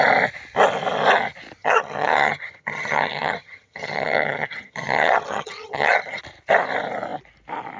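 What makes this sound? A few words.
dog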